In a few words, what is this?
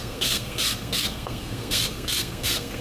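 spray bottle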